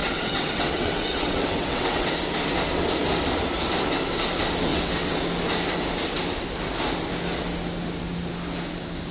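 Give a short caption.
Subway train passing on the neighbouring track, heard from inside a standing R211A car.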